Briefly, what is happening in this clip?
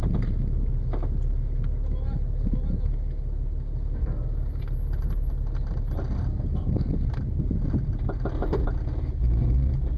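Jeep Cherokee XJ engine running at low revs as it crawls over a rutted, rocky dirt trail, a steady low rumble with occasional knocks.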